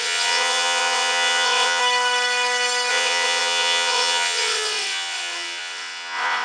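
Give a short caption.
A 3536 1500kV brushless outrunner motor spins a propeller on a thrust test rig.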